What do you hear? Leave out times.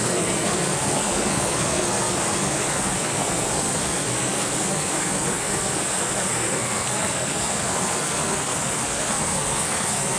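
Stream water rushing steadily through a narrow rocky channel.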